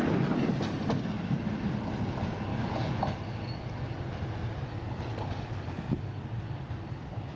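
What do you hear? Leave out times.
English Electric Class 20 diesel locomotive passing, its engine running with a steady drone and its wheels clicking over the rail joints.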